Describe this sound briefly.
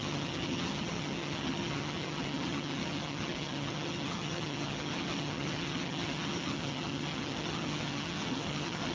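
Heavy rain pouring steadily onto a walled concrete rooftop: a loud, even rush of falling water.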